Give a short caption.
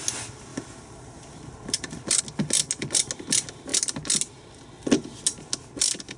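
A ratcheting screwdriver clicking in quick, irregular runs as it backs screws out of the plastic trim under the dash.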